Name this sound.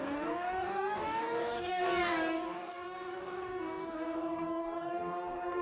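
motorcycle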